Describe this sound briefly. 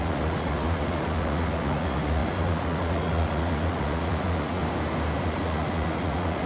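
Three-layer blown film co-extrusion line running: a steady industrial machine noise with a low hum and a thin, constant high whine.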